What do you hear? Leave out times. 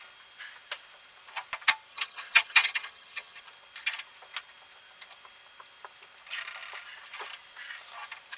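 Hand tools clinking and clicking against metal at a water heater's lower heating element, as a socket and wrench are fitted and worked on it.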